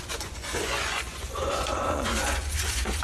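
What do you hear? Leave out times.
Cardboard box flaps being opened and a hand rummaging through loose paper slips, rustling and crinkling with small knocks against the cardboard.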